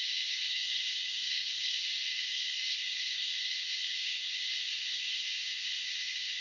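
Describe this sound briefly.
A chorus of cicadas singing: a loud, steady, high-pitched buzz with one clear unwavering tone running through it.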